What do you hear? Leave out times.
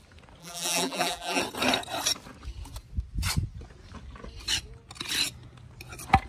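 A steel jointing tool and trowel scraping and rubbing along the fresh mortar joints of a concrete block wall, finishing the joints.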